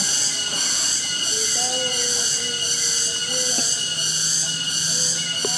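High-pitched insect chorus, a shrill hiss with a steady whine in it, swelling and fading about twice a second, with a few faint lower calls in the middle.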